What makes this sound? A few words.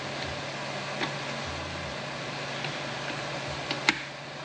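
machine hum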